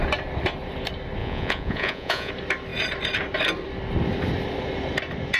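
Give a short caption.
Irregular metallic clanks and clicks of steel chain and galvanized wheel-lift scoops being handled at the back of a rollback tow truck, over a steady low hum.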